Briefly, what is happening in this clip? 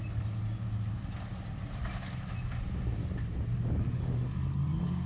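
Off-road race vehicle's engine running steadily under power.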